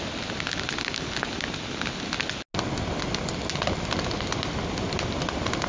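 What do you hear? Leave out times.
Campfire of dry sticks crackling: sharp, irregular pops over a steady hiss of burning.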